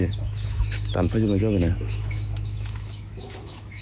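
Chickens clucking in the background, with a steady low hum underneath.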